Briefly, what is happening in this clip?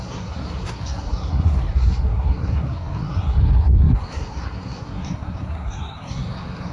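Outdoor ambience.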